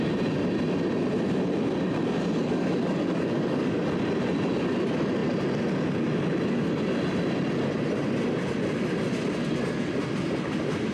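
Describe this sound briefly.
Freight train's cars (tank cars and covered hoppers) rolling past close by: a loud, steady rumble of steel wheels on the rails.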